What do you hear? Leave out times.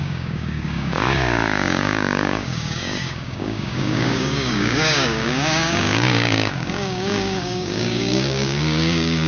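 Several motocross dirt bikes accelerating away together, their engines revving, the pitch rising and falling again and again as they ride off.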